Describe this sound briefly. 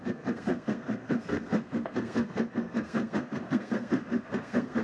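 Steam train running at speed.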